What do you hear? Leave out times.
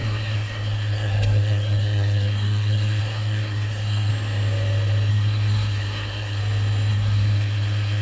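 New Holland tractor running steadily, driving a Shelbourne flail hedge-cutter on its reach arm, with the flail head spinning.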